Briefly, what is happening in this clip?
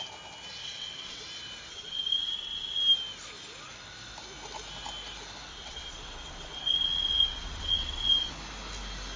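Electric motors of an RC model Liebherr 960 excavator whining in short bursts as the boom, arm and bucket are worked. Each whine rises to a steady high pitch, holds, and drops away.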